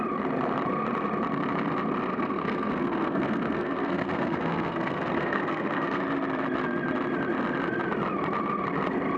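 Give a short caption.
Motorcycle engine running while riding.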